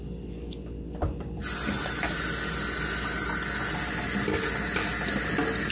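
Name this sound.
water tap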